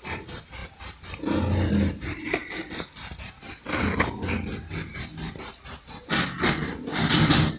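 A cricket chirping in a steady, even rhythm of about five high chirps a second. Faint low rustling comes and goes beneath it.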